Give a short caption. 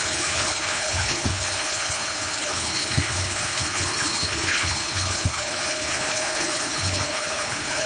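Drum-type shop vacuum running steadily with a constant motor whine, its hose sucking dust and grit off a car's bare metal floor pan.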